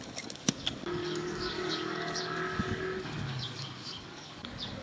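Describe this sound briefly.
Outdoor village ambience with small birds chirping.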